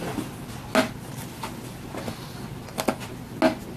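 Punch-needle embroidery pen poking into fabric stretched in a wooden embroidery hoop: short sharp taps, one about a second in and three close together near the end.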